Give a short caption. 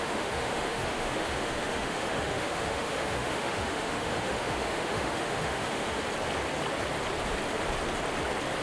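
Mountain stream flowing, a steady even rush of water.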